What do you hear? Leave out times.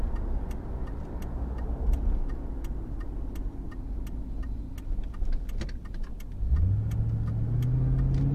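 The 4.6-litre V8 of a 2003 Mercury Grand Marquis, heard from inside the cabin. The engine note falls as the car slows.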